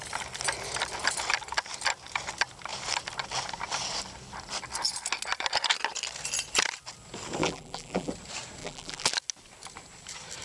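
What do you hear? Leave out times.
Rustling, knocking and clicking of a handheld camera carried on foot across grass, with footsteps.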